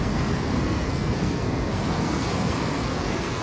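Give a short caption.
Ocean surf breaking and foam washing up a sand beach in a steady rush, with wind on the microphone.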